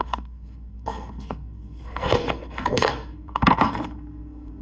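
A cardboard toy box with a doll inside being batted and knocked about on a hard floor by a cat's paw: light taps and scrapes, then three louder knocks about a second apart.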